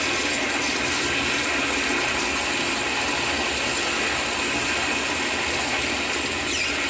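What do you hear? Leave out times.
Toilet flushing.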